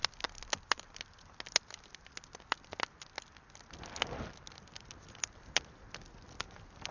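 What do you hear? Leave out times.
Wood fire crackling, with many irregular sharp snaps and pops over a low steady hiss.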